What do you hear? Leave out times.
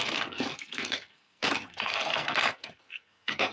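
Small plastic toy kitchen pieces clicking and clattering as they are handled and set down, in short bursts with brief pauses between.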